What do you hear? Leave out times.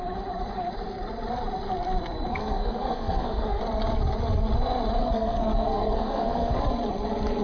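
Electric motor and helical-gear whine of a 1/10-scale RC crawler, rising and falling in pitch as the throttle changes.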